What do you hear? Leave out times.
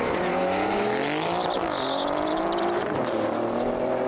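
Drag-racing cars launching off the line, their engines revving up in stepped rising pitch through the gears, heard as three short cuts one after another.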